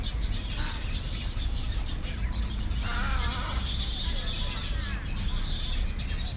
Sitting on the lake, Birdsong, White egrets, Hot weather
Sony PCM D50+ Soundman OKM II